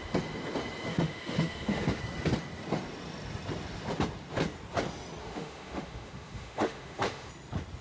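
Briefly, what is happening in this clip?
Southern Class 377 electric multiple unit pulling out of the station.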